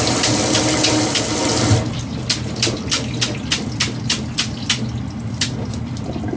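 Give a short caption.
Kitchen tap running onto boiled noodles in a stainless steel sink as they are rinsed and chilled for hiyashi chuka.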